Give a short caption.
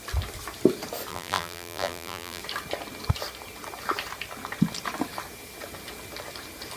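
Pug puppy gobbling food from a stainless steel bowl. Faint, rapid chewing and crunching, with many small clicks scattered throughout.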